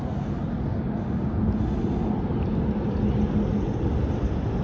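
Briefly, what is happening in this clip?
Road traffic.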